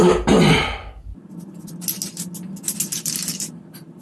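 A person clearing their throat twice in quick succession, followed by a steady low hum with a few brief scratchy handling noises.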